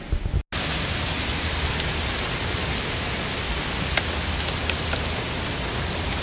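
Heavy rain during a violent storm, heard from inside a car: a dense, steady, loud hiss with a low rumble and scattered sharp taps. It cuts in abruptly under a second in.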